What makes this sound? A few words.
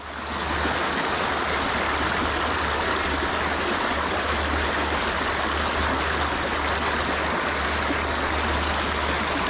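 river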